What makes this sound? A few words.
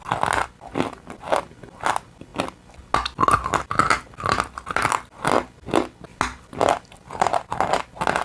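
chalk chewing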